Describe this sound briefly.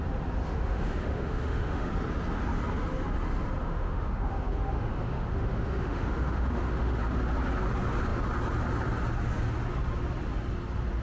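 Street ambience beside a road.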